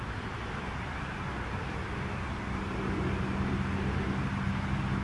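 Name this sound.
vehicle engine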